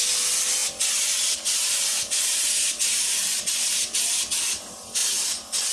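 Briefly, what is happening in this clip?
A spray gun hisses as it sprays wood finish onto a wooden sofa frame.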